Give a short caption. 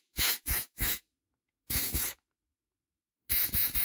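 Compressed-air blow gun hissing through the jets and passages of a Briggs & Stratton lawnmower carburettor, clearing out old-fuel gunk and debris.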